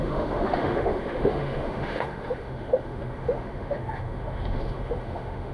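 River water gurgling and lapping against the hull of a small boat, with irregular small plinks and one sharp click about one and a half seconds in.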